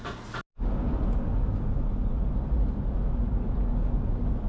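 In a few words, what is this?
car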